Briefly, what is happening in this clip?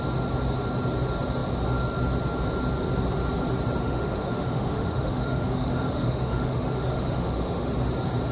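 Indoor skydiving wind tunnel running, its fans driving a steady rush of air with a high, steady whine and a low hum over it.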